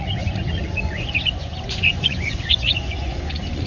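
Many small birds chirping in quick, short notes, over a low steady rumble.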